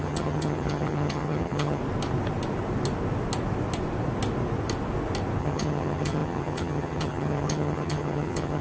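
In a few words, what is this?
ticking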